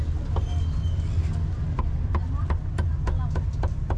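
Steel cleaver chopping cooked pork on a thick wooden chopping block. Two chops come near the start, then after a pause a quicker run of sharp chops, about three a second, from about two seconds in. A steady low rumble runs underneath.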